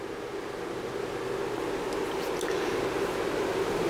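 Steady low background noise with a faint hum, slowly growing louder, and a few faint light ticks about two and a half seconds in.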